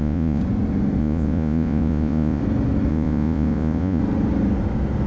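A car driving at highway speed, heard from inside the cabin: a steady mix of road and engine noise with a constant low hum.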